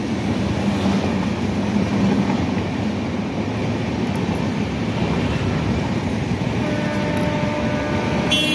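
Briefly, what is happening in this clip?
An Indian Railways passenger train's coaches running past below, with a steady rumble of wheels on rails.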